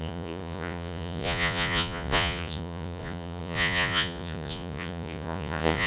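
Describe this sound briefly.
Kitchen knife sawing through a thick seared beef steak on a plastic cutting board.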